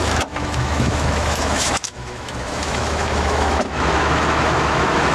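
Car engine running: a low steady hum under a hiss of noise. The sound dips briefly twice and gets louder from about three and a half seconds in.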